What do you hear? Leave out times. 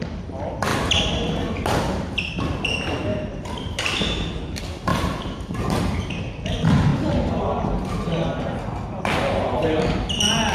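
Badminton rally in a large hall, with sharp racket strikes on a shuttlecock and players' footsteps on the court, the hall echoing. A few hits stand out loudly. Voices talk throughout.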